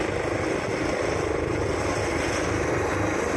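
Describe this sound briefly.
Airbus EC135 twin-turbine helicopter running on the helipad with its rotor turning.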